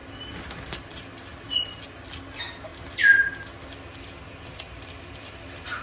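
Frilled lizard chewing food in its jaws: an irregular run of sharp crunching clicks. A few short high chirps sound over it, the loudest a falling chirp about halfway through.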